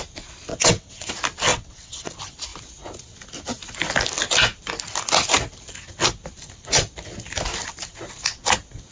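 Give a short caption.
Glossy slime being kneaded and stretched by hand, giving a run of irregular sticky pops, clicks and crackles, with some louder snaps.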